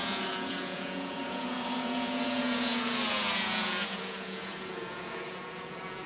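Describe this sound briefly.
Classic four-stroke racing motorcycles running hard down the straight, one after another. Their engine notes drop in pitch again and again as each bike goes by.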